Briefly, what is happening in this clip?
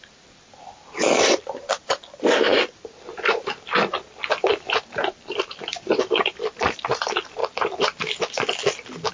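Eating sounds of braised kimchi with pork belly and tofu: many short wet chewing clicks and bites.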